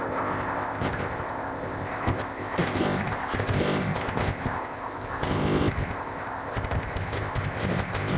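Airflow rushing and buffeting over the onboard camera's microphone on a Bixler II Sport RC plane in flight: a rough, gusty rumble and hiss that swells and eases every second or two.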